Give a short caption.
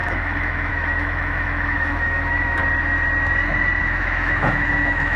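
Dennis Eagle side-loader garbage truck lifting and tipping a wheelie bin with its automated arm: the diesel engine runs under a steady high hydraulic whine.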